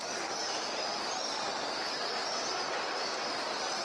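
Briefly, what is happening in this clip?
Open-air city ambience: a steady wash of background noise under a constant stream of short, high-pitched bird chirps.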